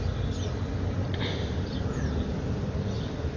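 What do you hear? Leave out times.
Many birds chirping in quick, repeated short calls.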